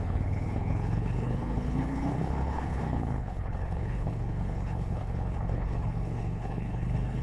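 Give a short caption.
Indian Chieftain's V-twin engine pulling away and accelerating through the gears, with wind rushing past. After a low rumble.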